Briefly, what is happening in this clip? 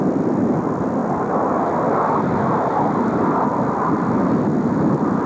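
Steady jet noise from a six-ship formation of Blue Angels A-4 Skyhawks flying toward the listener at a distance.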